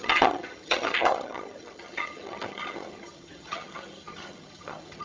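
Pool shot: the cue tip strikes the cue ball and the balls click against each other and the cushions. The loudest clicks come about half a second in and around a second in, and fainter clicks follow.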